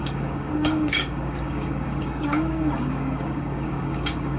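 Metal fork and spoon clinking and scraping against ceramic plates while eating, a few separate clicks with the loudest about a second in.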